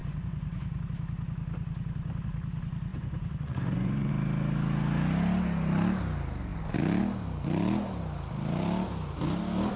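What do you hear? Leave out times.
A four-wheeler's engine idles steadily.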